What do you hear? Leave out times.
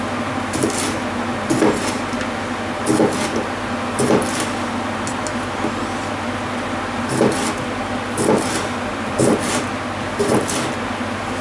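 Kitchen knife slicing wiener sausage on a plastic cutting board, each cut ending in a sharp tap of the blade on the board.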